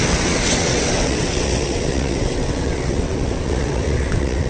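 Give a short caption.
Sea surf washing onto a sandy beach, with wind buffeting the microphone: a steady rushing noise with no distinct events.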